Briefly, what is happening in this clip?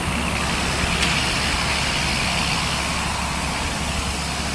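Distant John Deere 6920S tractor's six-cylinder diesel engine running steadily under load, pulling front and rear ploughs through grass ground, heard as a low, even drone.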